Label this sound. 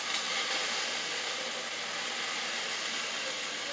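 frying pan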